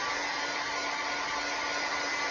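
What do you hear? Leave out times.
Craft heat gun blowing hot air to dry wet watercolor paint on paper. It is a steady rush of air with a constant high whine and a low hum.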